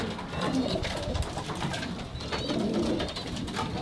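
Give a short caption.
Racing pigeons cooing in a loft, a low repeated murmur, with scattered light knocks and clicks.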